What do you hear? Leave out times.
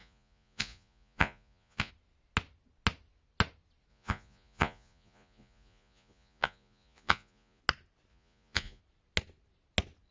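A hammer driving small wooden stakes into garden soil beside a wooden edging board.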